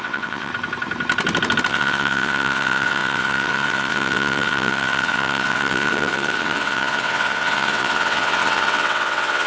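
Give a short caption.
Single-cylinder Kubota ZT140 diesel engine of a walking tractor running under load as it drags a loaded trailer through sticky mud.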